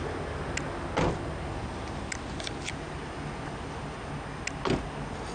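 Doors of a 2002 Chevrolet Avalanche shutting twice: a loud slam about a second in and another near the end, each with a small latch click just before it. A few lighter handle or latch clicks come in between.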